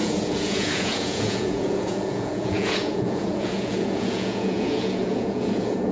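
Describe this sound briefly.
Steady air-conditioning hum in a small, climate-controlled equipment room.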